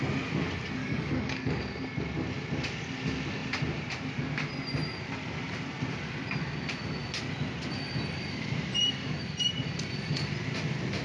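Many motorcycle and scooter engines running at low speed as a slow column of bikes rolls past, a steady dense rumble. Several short high-pitched peeps sound in the second half.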